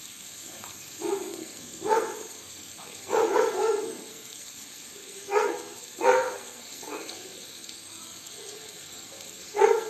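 A dog barking: about nine short barks in irregular groups, with pauses of up to a couple of seconds between them.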